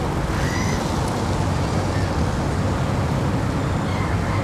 Railbridge, Vyton, Prague, Field recording